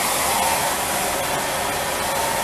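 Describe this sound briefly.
Spray tan machine running continuously: the steady blower of the unit with the hiss of air through the hose-fed spray gun, and a thin steady whine over it.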